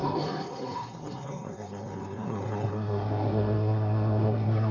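Vintage electric tramcar running along its rails, heard from inside the open-sided wooden car: steady wheel-and-rail rumble with a thin, high wheel squeal over the first three seconds, and a steady low hum setting in about halfway.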